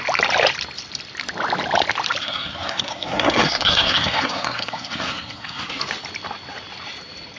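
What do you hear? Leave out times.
Shallow pond water sloshing and splashing in irregular bursts.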